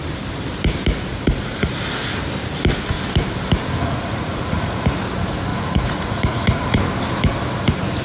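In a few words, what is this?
stylus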